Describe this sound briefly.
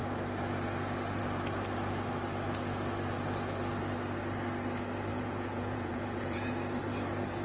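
MeacoDry Arete One 25L dehumidifier running, its top control panel vibrating against the casing: a steady low buzz over the machine's running hum. The vibration is a fault in the panel's fit.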